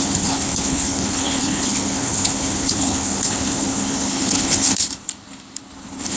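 A few small sharp clicks of hands handling a clear plastic action-camera waterproof housing, over a steady low background hum. A louder click comes about three quarters in, and the sound then drops out for about a second.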